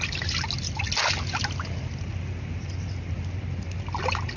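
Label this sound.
water splashing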